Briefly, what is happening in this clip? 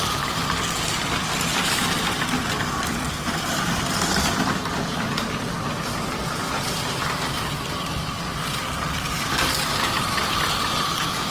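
A LEGO train motor whirring and its wheels rattling along plastic LEGO track.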